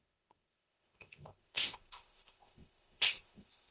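Two plastic zip ties pulled tight, each a short, sharp ratcheting zip, about a second and a half apart, with a few faint ticks of handling before them.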